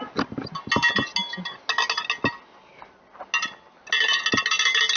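Cowbells being shaken in rapid bursts of metallic clanging, several short bursts and then a longer one of about a second near the end.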